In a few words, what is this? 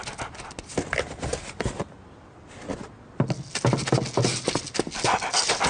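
dog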